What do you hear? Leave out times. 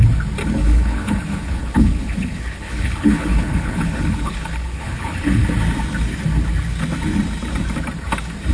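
Wind rumbling on the microphone and water moving against the hull of a small boat, with a few low thumps.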